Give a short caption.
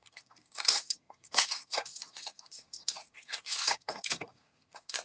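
Plastic wrapping on trading-card packs crinkling and tearing as the box and packs are opened by hand. The bursts are irregular.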